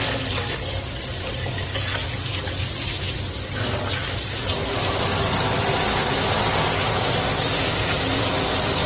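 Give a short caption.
Water spraying steadily from a pull-out faucet sprayer head onto a wet monkey and into the sink basin.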